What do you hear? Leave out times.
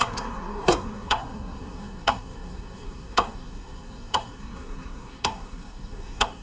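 Seiko 30-day winding wall clock's mechanical movement (4PC-451) ticking steadily, its escapement beating at an even pace.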